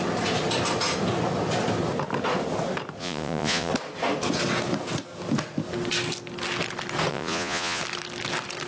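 Kitchen work: repeated sharp knocks and clinks of utensils against a work surface over a steady background of kitchen noise. A steady hum runs through from about halfway to near the end.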